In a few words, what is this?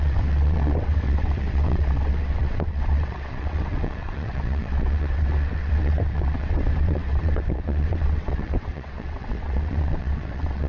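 wind noise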